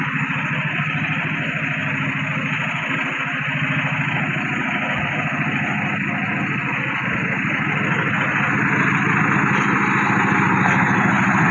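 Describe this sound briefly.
An engine idling steadily, with a low, even hum that grows gradually louder throughout.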